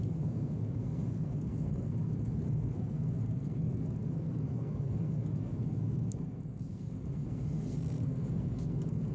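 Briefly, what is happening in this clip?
Steady cabin noise of an Airbus A330-223 climbing after takeoff: its two Pratt & Whitney PW4000-series engines and the rushing airflow, heard from a window seat over the wing as a deep, even rumble.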